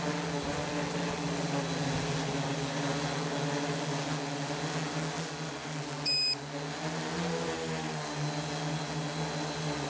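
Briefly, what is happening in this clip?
The eight electric motors and propellers of a hovering Oktokopter XL octocopter, heard from on board: a steady, many-toned drone whose pitch wavers up and down as the motors adjust thrust.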